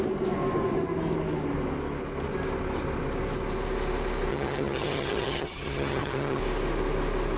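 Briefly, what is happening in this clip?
Inside a Transbus Trident double-decker bus on the move: the diesel engine and driveline run steadily, with a whine that rises and falls in pitch as the bus speeds up and slows.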